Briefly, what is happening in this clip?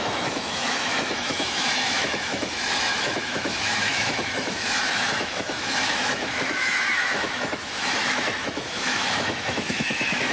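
Passenger coaches of an Intercity train behind a DB class 103 electric locomotive rolling past close by, their wheels clattering over the rail joints in a steady rhythm.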